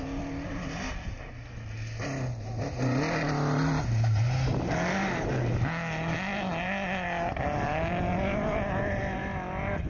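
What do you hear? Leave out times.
Classic rally car's engine revving hard as it approaches and passes on a gravel stage, its pitch climbing and dropping with each gear change.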